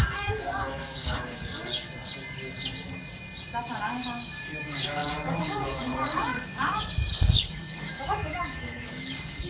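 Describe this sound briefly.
Chimes tinkling: many small bell-like strikes over sustained high ringing tones, starting abruptly.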